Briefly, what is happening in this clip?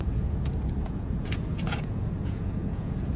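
Gloved hands handling food and its paper wrapping.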